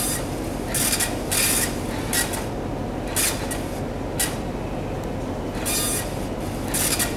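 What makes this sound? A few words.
printer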